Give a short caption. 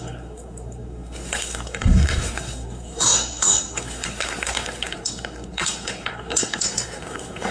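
A metal spoon clinking and scraping against a stainless steel mixing bowl while a teaspoon of turmeric powder is taken from a plastic packet, in scattered light clicks.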